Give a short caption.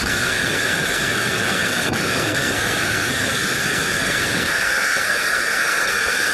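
Loud, dense static-like noise with a steady bright band high in the range.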